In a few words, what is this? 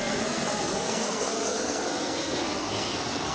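jet airliner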